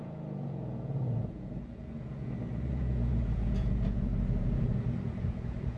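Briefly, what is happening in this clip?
Ford Mustang Mach 1's 5.0-litre V8 idling and being revved repeatedly through its factory exhaust with a Corsa double X-pipe fitted, each rev a quick rise and fall in pitch, about seven in all.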